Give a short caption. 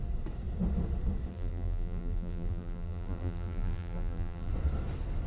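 Running noise of a JR Joban Line commuter train heard from inside the carriage: a steady low rumble with occasional clacks of the wheels.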